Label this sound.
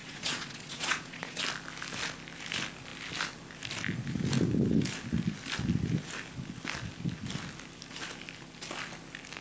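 footsteps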